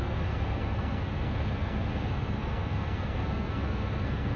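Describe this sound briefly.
Helicopter in flight: a loud, steady drone of engine and rotor with a rapid low flutter, and a thin steady high whine on top.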